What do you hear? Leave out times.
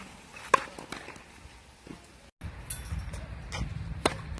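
Tennis rally: sharp pops of racket strings striking the ball, with softer ball bounces on clay.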